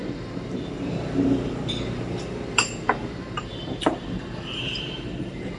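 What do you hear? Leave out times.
Tableware clinking: utensils knocking against ceramic bowls and plates in a few separate light clicks.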